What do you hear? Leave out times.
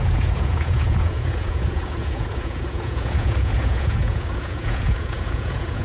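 Wind rumbling on the microphone, a steady low rumble, with an even hiss of outdoor noise over it.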